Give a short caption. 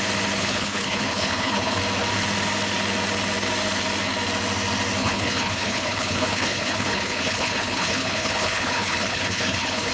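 Electric sander running steadily, sanding a glued leather knife sheath: a constant motor hum with an abrasive hiss.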